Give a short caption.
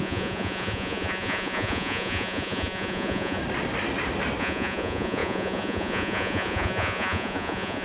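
Freight train cars rolling past, a steady rumble of steel wheels with repeated clickety-clack as the trucks cross rail joints.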